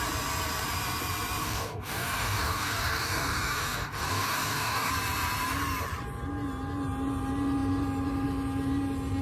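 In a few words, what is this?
RC excavator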